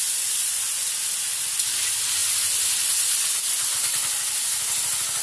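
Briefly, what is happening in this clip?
Steady loud sizzling hiss of chicken curry frying in oil in a kadai while it is stirred with a metal spatula, with a low hum underneath.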